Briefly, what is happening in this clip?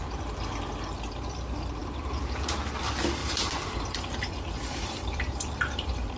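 Aquarium filter water trickling faintly and steadily over a low hum.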